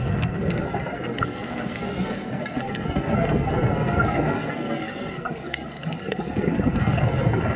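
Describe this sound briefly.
Underwater sound of a scuba diver breathing through a regulator.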